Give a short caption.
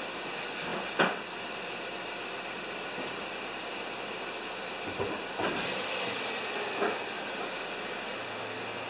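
Steady hiss throughout.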